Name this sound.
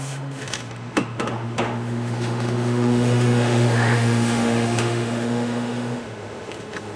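motor hum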